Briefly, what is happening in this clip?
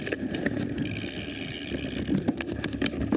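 Mountain bike riding over a dirt singletrack, recorded on a moving action camera: continuous rumble and rush of the ride, with frequent rattling clicks and knocks over the bumps.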